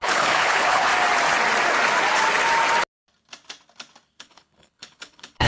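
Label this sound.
applause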